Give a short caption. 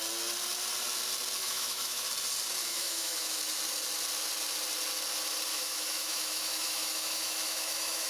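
DX-CD2 disc destruction device running a cycle on a DVD half to erase its information layer. Its motor whine rises as it spins up, holds steady under a loud hiss for most of the cycle.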